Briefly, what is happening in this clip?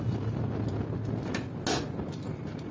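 Plastic screw terminal blocks snapping onto a metal DIN rail one at a time.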